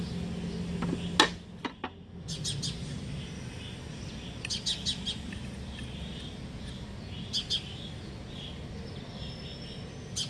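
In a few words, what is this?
bird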